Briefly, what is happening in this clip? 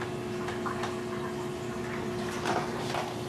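Marine aquarium running: a steady pump hum under trickling, dripping water.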